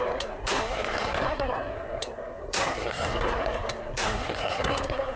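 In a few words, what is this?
rifle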